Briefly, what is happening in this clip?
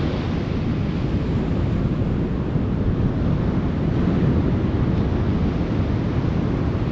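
Ocean surf breaking and washing in steadily, with wind rumbling on the microphone.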